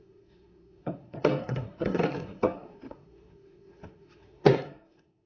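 Screwdrivers knocking and rattling against a hard blue plastic tool case as they are put back and picked out: a cluster of clatters, then one sharp knock near the end.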